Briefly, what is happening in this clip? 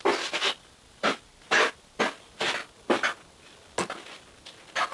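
Wooden toy train set pieces being handled and set down: irregular short scrapes and light knocks of wood.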